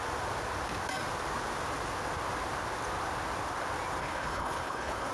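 Steady background hiss, with one sharp clank about a second in from the galvanised metal chicken feeder being handled.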